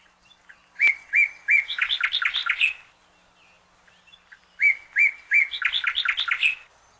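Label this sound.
bird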